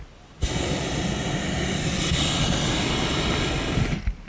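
Hot-air balloon's propane burner firing: one blast of rushing noise lasting about three and a half seconds, starting and cutting off sharply.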